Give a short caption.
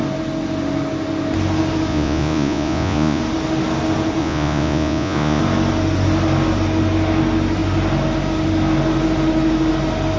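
LDPE plastic-film washing and recycling line running: its motors, conveyors and washing machines make a steady, loud industrial hum with a couple of held tones.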